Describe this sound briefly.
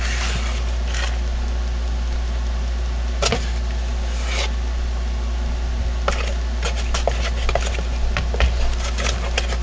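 Dry plaster of Paris being put into a glass bowl: scattered taps, clicks and rustles of the box and bowl being handled.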